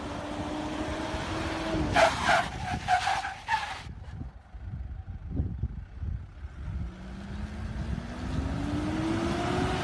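Mitsubishi Pajero SUV's engine running hard through sharp turns, with a loud burst of tyre squeal from about one and a half to three and a half seconds in. After a quieter stretch, the engine note rises steadily as it accelerates near the end.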